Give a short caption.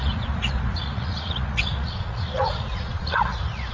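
Ambient outdoor sound: many birds chirping in quick falling notes, a dog barking now and then in short groups, over a low steady rumble.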